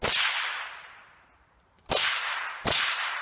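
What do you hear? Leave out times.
Rifle shots.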